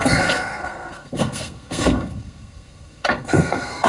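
Steel tool-cabinet drawer being worked by hand while its mounting bolts are tightened with a screwdriver: a scraping rub for about a second, then scattered sharp clicks and knocks, the loudest near the end.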